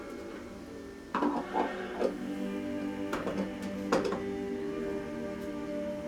tea cafe house, Kokedera, Kyoto, Japan - again, rivers